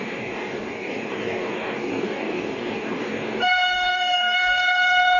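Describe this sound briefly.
Air horn of an approaching Indian Railways WAP-7 electric locomotive, sounding two single-pitched blasts over a steady train rumble.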